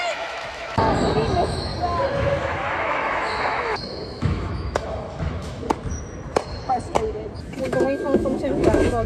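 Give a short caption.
Live high-school basketball game in a gym: the ball bouncing on the hardwood court, sneakers squeaking, and players' and spectators' voices echoing in the large hall.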